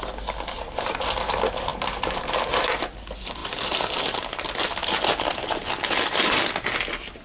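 Crinkling and rustling of a camera's white protective wrapping as it is lifted from a cardboard box and unwrapped by hand, an irregular crackle with a short lull about three seconds in.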